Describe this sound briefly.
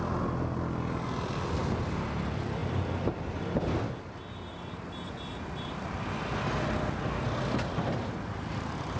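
Road traffic running past steadily, with the engines of passing vehicles swelling and fading.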